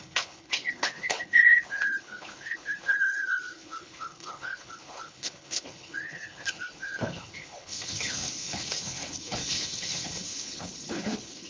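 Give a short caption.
Metal pots knocking on a gas cooker.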